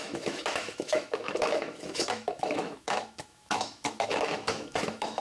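Clear plastic cups clacking against each other and onto wooden tabletops as they are stacked fast into a pyramid, a quick irregular run of light knocks and clicks.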